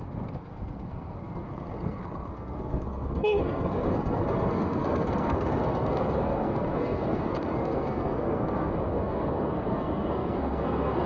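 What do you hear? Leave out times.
Steady wind and road noise from a scooter ride.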